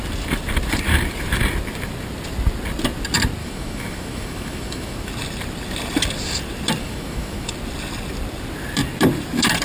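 A few sharp knocks and clinks of fishing gear against a small aluminum boat while a hooked striped bass is being landed. One knock stands out about six and a half seconds in, and a quick cluster of three comes near the end.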